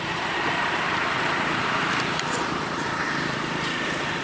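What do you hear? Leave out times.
Outdoor background noise.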